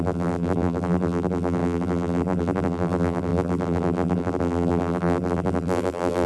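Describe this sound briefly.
Motorboat under way: its engine runs steadily at speed.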